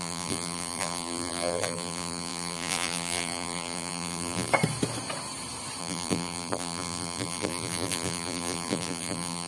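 Hand pressing damp semolina dough flat into a square metal baking tin: faint scattered taps and soft rubbing, with a slightly louder knock about four and a half seconds in.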